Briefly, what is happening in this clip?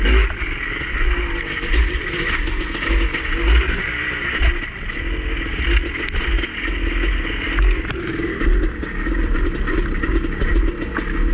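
Dirt bike engine running under changing throttle.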